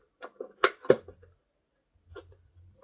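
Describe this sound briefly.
Handling noise from a plastic toy: scattered sharp clicks and knocks.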